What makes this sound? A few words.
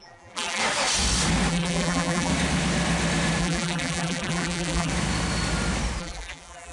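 car engine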